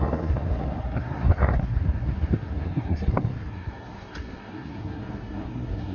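Kingsong 16S electric unicycle rolling over asphalt on its larger 16×2.5 tyre: a low rumble of tyre and wind on the microphone, with no scraping of the tyre against the cut-out shell. A thin steady whine comes in about two seconds in, with a couple of light clicks.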